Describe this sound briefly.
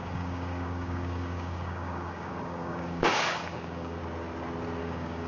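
Potassium tetraperoxochromate(V) crystals, heated by a propane torch, going off.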